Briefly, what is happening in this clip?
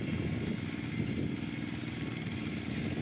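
Two-wheel walking tractor's single-cylinder diesel engine running steadily under load as the tractor churns through flooded paddy mud.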